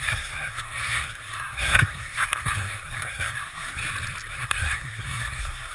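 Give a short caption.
Water sloshing and splashing around a body-worn camera as the wearer swims through the loch.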